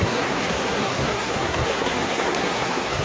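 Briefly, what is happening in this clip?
Shallow mountain river running fast over boulders and cobbles: a steady rush and babble of water.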